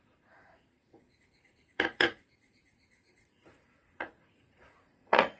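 Steel carving gouges and chisels set down on a wooden board, knocking and clinking against the other tools: a quick double knock about one and a half seconds in, then single knocks about three and a half and five seconds in.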